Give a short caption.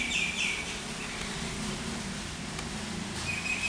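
Background chirping.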